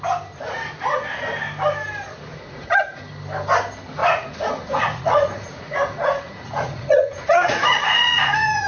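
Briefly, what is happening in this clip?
Neapolitan mastiff eating from a bowl, its jaws smacking and chewing in a run of short, sharp clicks.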